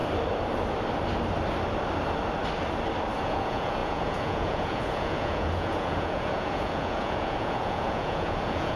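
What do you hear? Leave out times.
Interior noise of a TTC Bombardier T1 subway car running through a tunnel: a steady rumble and rush of wheels on rail, heard from inside the car.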